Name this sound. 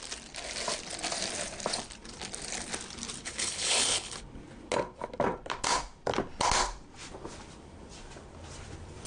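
plastic packaging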